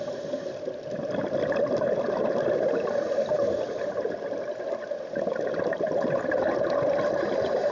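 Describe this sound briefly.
A scuba diver's regulator breathing underwater.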